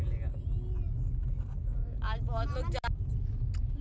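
Steady low rumble of a car's engine and road noise heard from inside the moving car, with voices talking over it about two seconds in.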